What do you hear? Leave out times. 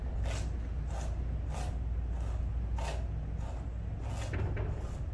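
Kitchen knife slicing carrots on a wooden cutting board.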